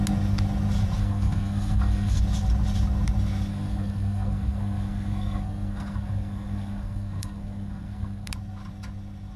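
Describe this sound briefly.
Washing machine running.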